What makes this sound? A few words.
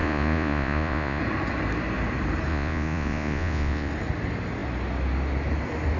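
reversing alarm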